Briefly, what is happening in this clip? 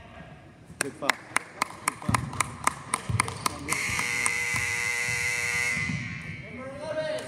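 Basketball game in a gym: the ball dribbled on the hardwood with players' indistinct voices.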